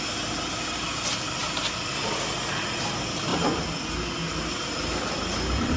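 Steady hissing background noise, with low rumbling knocks from the camera being handled and moved in the second half.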